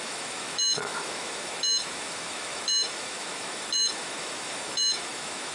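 CMIzapper Medusa-3 ROM programmer beeping: seven short high beeps about once a second, the first a single tone and the rest a two-tone beep. It is sensing which way round the clip sits on the ROM chip before it starts reading.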